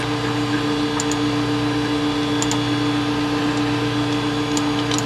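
Steady hum of a desktop computer running, with a few faint ticks from the hard drive as it works through a partition resize.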